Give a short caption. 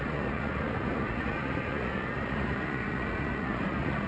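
Delta Ray RC airplane's electric motor and propeller whining at a steady pitch over rushing wind, heard from a camera on the plane.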